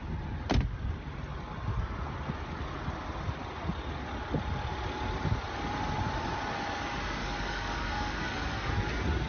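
Mercedes-Benz GLE450 AMG's 3-liter biturbo V6 idling steadily, with a sharp knock about half a second in and a click near the end.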